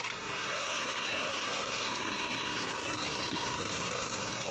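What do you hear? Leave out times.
Massey Ferguson tractor's diesel engine running steadily under work, with a few sharp knocks.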